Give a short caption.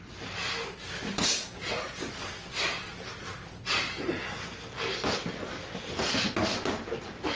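Heavyweight boxers sparring: irregular short punch impacts of gloves with sharp, hissing breaths, in a small echoing room.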